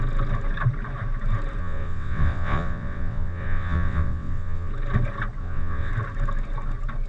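A small fishing boat's engine hums steadily, with water slapping and knocking against the hull at irregular moments.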